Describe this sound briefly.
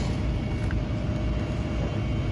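Koenigsegg Agera RS's twin-turbo V8 idling steadily.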